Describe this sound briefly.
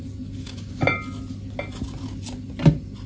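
Kitchen knife peeling a raw potato by hand, a run of short scraping cuts through the skin. A few sharper clicks ring briefly with a metallic tone, over a low steady hum.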